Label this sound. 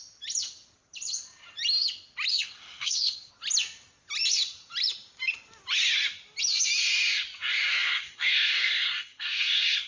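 monkey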